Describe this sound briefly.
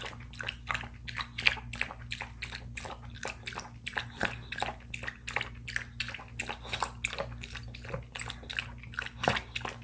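Maltese dog eating brown rice soup from a plate.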